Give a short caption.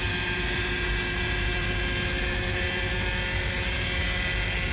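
Hirobo Sceadu electric RC helicopter running with its rotors spinning while it floats on the water on its floats. It makes a steady whine whose higher tones waver slowly up and down, over a low rumble.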